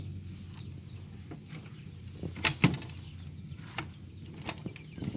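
A few sharp knocks and clicks from hands handling the wooden frame, latch and wire mesh of a small chicken coop, the loudest pair about two and a half seconds in and smaller ones after.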